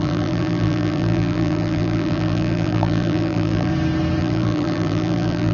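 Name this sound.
tractor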